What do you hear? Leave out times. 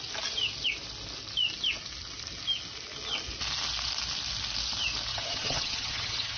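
Pieces of eel frying in hot oil in a metal kadai.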